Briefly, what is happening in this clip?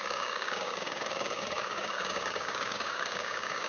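Electric hand mixer running steadily with a faint whine, its beaters whisking flour into cake batter.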